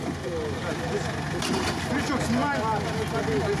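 Off-road 4x4 engine idling steadily under the chatter of onlookers, with a single sharp knock about one and a half seconds in.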